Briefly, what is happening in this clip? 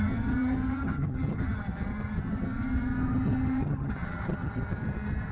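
Honda Civic Type R FN2's 2.0-litre four-cylinder i-VTEC engine accelerating hard, its pitch climbing steadily.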